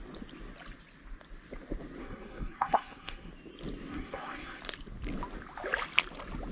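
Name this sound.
kayak paddle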